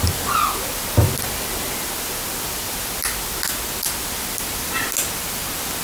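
Light, sharp clicks, about seven at irregular intervals in the second half, from small hand work while a decal is placed and pressed onto a painted brake caliper. A few faint rustles and a soft thump come about a second in.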